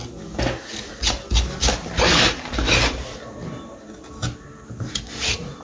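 Carving knife slicing and scraping into a wooden board in short strokes, with the loudest, longest cut about two seconds in; the board is shifted and turned on the cork mat partway through.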